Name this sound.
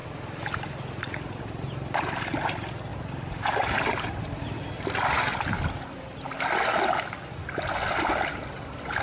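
wading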